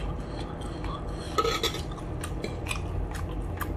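A man chewing a mouthful of salmon, with faint scattered wet mouth clicks and small taps; one sound a little louder about one and a half seconds in.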